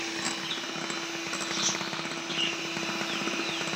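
Electric hand mixer running steadily, its beaters whisking runny cake batter in a bowl: a constant motor hum over the whir and swish of the batter.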